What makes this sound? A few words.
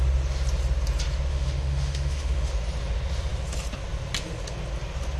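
rumble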